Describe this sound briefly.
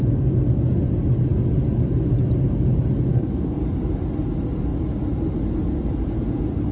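Steady low drone of jet engines and rushing air heard inside the cabin of a Boeing 757-200 in flight.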